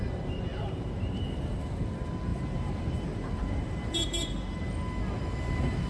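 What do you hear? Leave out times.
An Istanbul city tram running right alongside, a low rumble with faint steady whining tones.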